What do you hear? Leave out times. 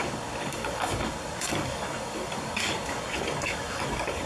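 Scattered small clicks and taps of plastic drone parts and a small hand tool being handled while a quadcopter's propeller motor and arm are worked on.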